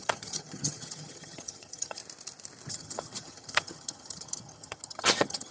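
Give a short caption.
A large flock of racing pigeons flying overhead.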